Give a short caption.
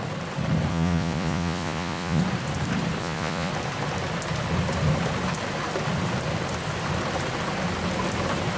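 Thunderstorm: heavy rain falling steadily, with deep thunder rumbling on and off.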